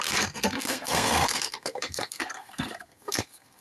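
Clear plastic packaging crinkling and a cardboard box rubbing as sealed model-kit parts trays are slid out of the box. A dense run of rustles and clicks thins out after about two and a half seconds and pauses briefly before a few last clicks near the end.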